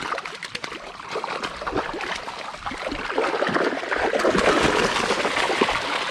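Water trickling and splashing out of a mesh keep net as it is hauled up out of the river, growing louder a few seconds in.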